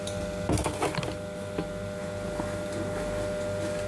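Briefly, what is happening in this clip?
Loose Lego bricks clattering onto a wooden tabletop as a brick target is knocked apart.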